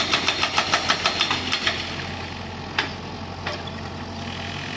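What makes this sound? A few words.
hydraulic breaker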